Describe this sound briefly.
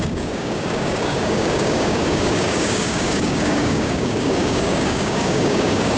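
Freight train of double-stack container cars and empty open hopper cars rolling past below: a loud, steady noise of steel wheels on the rails and the cars running by.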